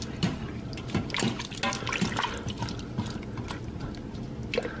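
Silicone spatula stirring diced potatoes and sausage in chicken broth in a stainless steel Instant Pot inner pot: wet sloshing with irregular knocks of the spatula and potato pieces against the pot.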